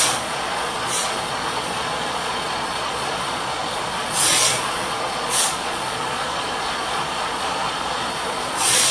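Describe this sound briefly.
Home-built bandsaw-mill blade sharpener running.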